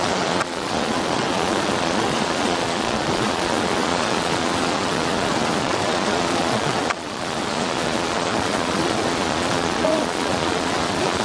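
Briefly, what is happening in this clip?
River water rushing over rocks in shallow rapids: a steady, fairly loud rush that dips briefly a few times.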